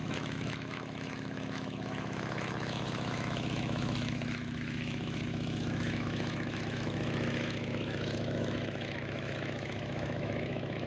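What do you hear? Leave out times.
Boeing-Stearman PT-17 Kaydet biplane's radial engine and propeller running, a steady loud drone as the aircraft takes off and flies low over the runway.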